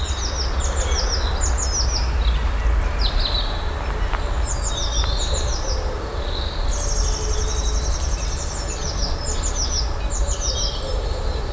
hamm, haus kentrop
nearby a small lake in a samm private park area on a sunny morning. cars passing by some steps on the stoney passway
soundmap new - social ambiences and topographic field recordings